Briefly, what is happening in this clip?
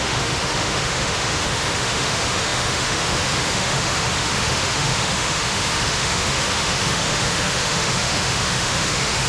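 Khandadhar waterfall, a tall waterfall, falling with a loud, steady rush of water that never breaks.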